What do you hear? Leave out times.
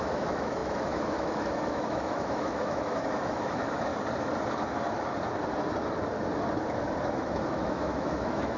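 Class 37 diesel locomotives with English Electric V12 engines running loudly as they pass close by, with wheels clicking over the rail joints.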